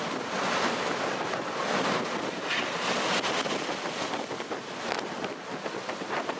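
Strong wind buffeting the microphone over the rush of a rough sea as a ship's bow drives through the waves, with a brief splash of spray about two and a half seconds in.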